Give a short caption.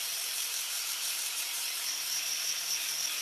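Handheld angle grinder running steadily with its disc ground against the steel blade of a curved khara cleaver to sharpen its edge: a continuous grinding hiss without a break.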